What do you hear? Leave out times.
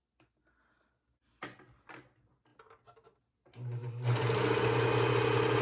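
A few light handling clicks.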